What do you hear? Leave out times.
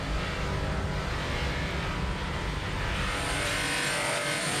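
Bench-mounted polishing motor running steadily with a foam buffing wheel, a low hum under the rubbing of the wheel against a foggy plastic headlight lens being polished clear.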